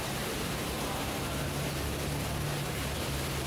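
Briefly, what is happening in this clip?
Steady hiss of a large indoor badminton hall's ambience, with a low hum underneath and a few sharp clicks of rackets striking a shuttlecock.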